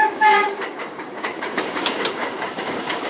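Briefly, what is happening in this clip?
New York City subway train pulling into an elevated station.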